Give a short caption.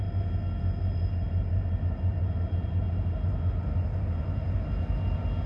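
Freight train rolling past.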